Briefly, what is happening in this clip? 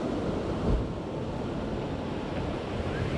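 Surf breaking and washing up the beach, a steady rushing, with wind buffeting the microphone.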